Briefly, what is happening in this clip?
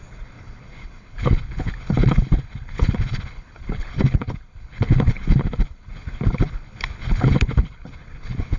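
Mountain bike ridden fast down a dirt and gravel trail: tyres rumbling over the ground in irregular surges, with frequent sharp knocks and rattles from the bike as it hits bumps and rocks.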